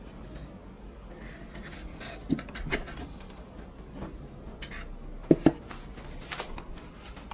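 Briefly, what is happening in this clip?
Rusty metal parts of an antique hand coffee grinder handled during disassembly: the hopper, burr housing and threaded shaft clink, rub and knock against each other and the wooden bench.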